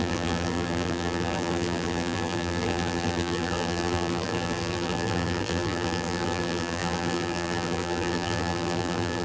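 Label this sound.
ambient noise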